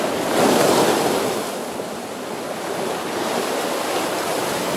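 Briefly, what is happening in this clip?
Atlantic surf breaking against granite boulders and washing back, a continuous rush that swells and ebbs with each wave.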